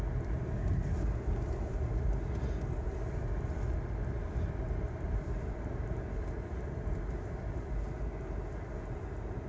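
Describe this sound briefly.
Inside a Suzuki S-Cross driving on a rutted dirt track: a steady low rumble of the engine and of the tyres and suspension working over the ruts.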